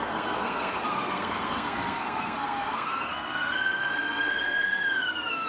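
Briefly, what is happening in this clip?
Ambulance siren on wail: a quick rise in pitch.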